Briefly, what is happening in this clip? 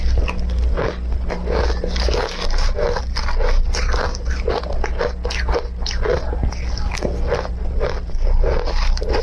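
Close-up crunching of ice chunks being bitten and chewed: a dense, continuous run of crisp crunches, over a steady low hum.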